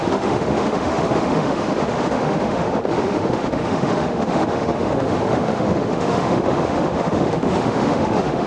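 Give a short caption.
Strong wind blowing across the camera microphone, a steady loud rushing noise.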